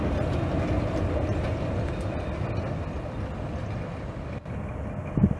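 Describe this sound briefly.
Electric trains on station tracks.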